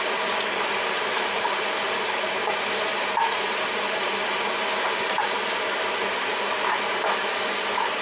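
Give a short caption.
Sliced mushrooms and onion sizzling steadily in a nonstick frying pan, with a few short taps and scrapes scattered through it as a plastic spatula stirs them.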